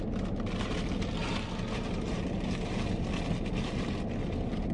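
Paper fast-food packaging crinkling and rustling as it is handled: a dense crackle of many small clicks that eases off near the end.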